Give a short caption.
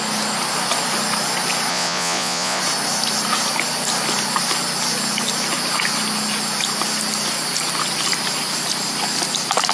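Steady outdoor background of a high insect drone over a low hum.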